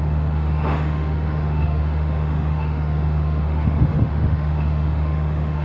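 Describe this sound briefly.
A heavy diesel engine runs with a steady low drone that slowly grows louder.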